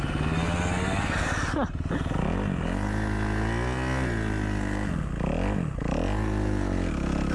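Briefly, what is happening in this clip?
Dirt bike engine being ridden close to the microphone.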